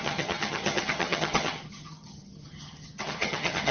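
Liquid sloshing in a small plastic trigger spray bottle being shaken hard to mix neem oil into filtered water. The shaking is a fast, even rhythm that stops for about a second and a half in the middle and starts again near the end.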